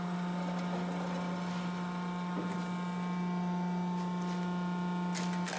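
Herman Schwabe die-cutting press humming steadily while it runs. Near the end come several sharp rattles as the die-cut plastic sheet is pulled out of the press.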